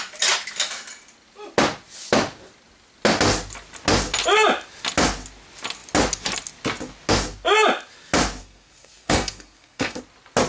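Repeated heavy pounding on a closed wooden door, blows coming roughly in pairs about two a second, with two short rising-and-falling cries among them.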